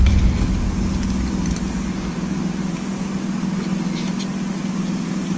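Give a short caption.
A steady low machine hum.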